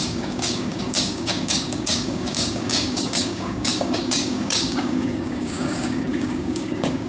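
A large dog close by panting in short breaths, about two a second, tapering off about four and a half seconds in. Under it runs a steady low hum.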